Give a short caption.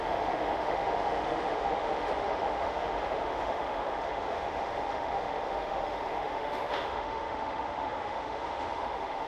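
Freight train running during switching, a steady noise that slowly fades.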